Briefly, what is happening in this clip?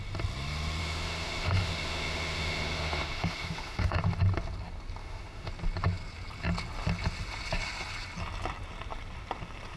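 A car driving through a shallow creek ford: water washing and splashing around the tyres over the running engine, with a number of short, sharp knocks along the way.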